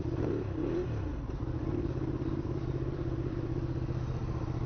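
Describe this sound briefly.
Superbike engine with an SC-Project aftermarket exhaust running at low, steady revs as the bike rolls slowly through traffic.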